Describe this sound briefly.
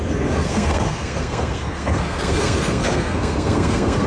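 Passenger train rolling along the track: a steady rumble of wheels on rail that swells and eases, with voices in the background.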